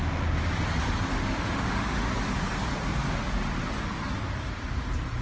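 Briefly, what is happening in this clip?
Road traffic noise: cars passing, a steady hiss with a low rumble that swells and fades as each vehicle goes by.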